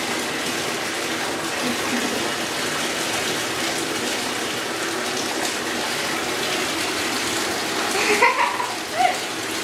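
Water running steadily from the tap into a bathtub. Two short squeaks come over it near the end.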